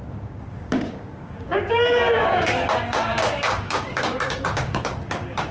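A baseball pitch popping into the catcher's mitt, followed by a drawn-out shout from a player and a run of hand claps, about four a second.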